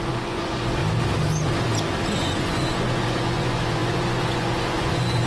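4x4 vehicle's engine running at low revs while the vehicle creeps in reverse over rough ground. It is a steady hum that swells briefly twice.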